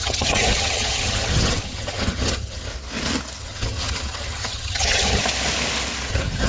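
Gloved hands scooping and tossing dry leaves, twigs and loose dirt, a crackling rustle of dead brush, with two louder grabs about half a second in and about four and a half seconds in.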